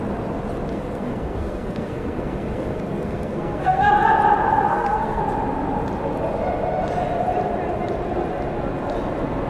B-Ebene, Am Hauptbahnhof, Frankfurt am Main, Deutschland - Entrance of the Station in Corona Times
The recording is made in the entrance hall of the main station next to the doors through which the passengers enter the station. Very quiet.
15 April 2020, ~16:00